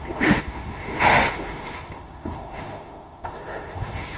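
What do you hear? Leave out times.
Water splashing and sloshing around a kayak as a paddler settles in and works a paddle.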